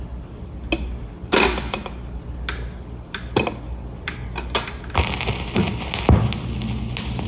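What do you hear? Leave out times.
Record changer of a Panasonic SD-85 stereo cycling: scattered mechanical clicks and knocks as the next LP drops onto the platter and the tonearm swings over and sets down.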